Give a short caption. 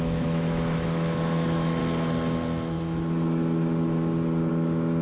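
Boat motor running at a steady, unchanging speed while the boat travels upriver, with the rush of water along the hull.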